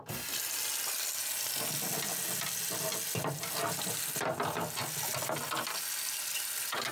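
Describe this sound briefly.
Tap water running into a utility sink as a rusty chisel is rinsed under it, washing off the rust sludge left from electrolysis.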